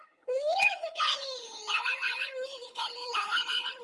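A young girl's high-pitched voice singing long, wavering held notes, with a short knock about a second in.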